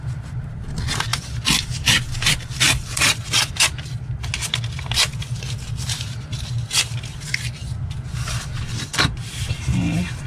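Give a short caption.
Paper being handled and rubbed against a work surface.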